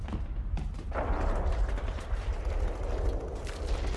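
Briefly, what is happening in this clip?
Battle noise: dense gunfire, machine-gun fire among it, over a deep steady rumble.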